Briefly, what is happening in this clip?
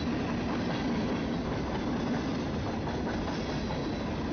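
Freight cars, tank cars and covered hoppers, rolling past close by: a steady rumble with the rhythmic clatter of wheels over the rail joints, and a faint high wheel squeal now and then.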